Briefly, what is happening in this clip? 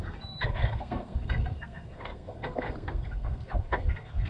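Small waves lapping against an aluminum boat hull, heard as irregular light clicks and slaps, with the low rumble of wind on the microphone coming and going.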